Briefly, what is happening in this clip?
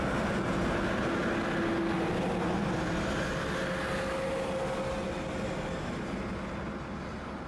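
Steady road noise heard from inside a car travelling at highway speed: tyre roar with a low engine hum.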